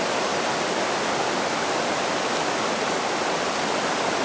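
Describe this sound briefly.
Mountain creek rushing over boulders and small rapids: a steady, unbroken rush of water.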